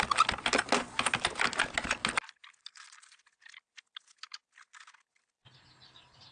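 Typing on a computer keyboard, a fast run of key clicks for about two and a half seconds, then a few faint scattered clicks that stop about four and a half seconds in.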